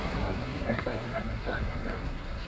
Guangming Rd., Beitou - in the roadside
Standing on the roadside, In front of a convenience store, Binaural recordings, People coming and going, Sony PCM D50 + Soundman OKM II
Beitou District, Taipei City, Taiwan